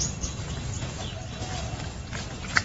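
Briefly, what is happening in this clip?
Puppies chewing and crunching dry kibble off a concrete floor.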